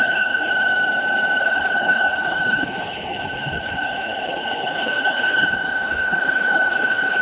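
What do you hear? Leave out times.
3/4-inch scale gas-fired Allchin live-steam traction engine model running, heard as a steady high whistle that drops out briefly a few times.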